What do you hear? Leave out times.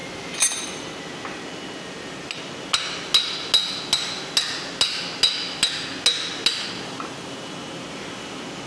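Hammer striking metal during gearbox disassembly. A few single blows come first.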